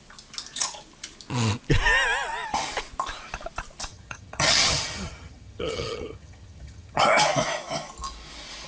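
A man's throat noises as he chugs thick Elmer's glue from a squeeze bottle: gulps, gurgles and wavering, strained grunts. A sudden thump about two seconds in is the loudest sound.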